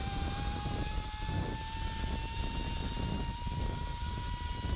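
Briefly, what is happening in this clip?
Zip line trolley's pulley wheels whining along the steel cable, with a rush of wind noise underneath.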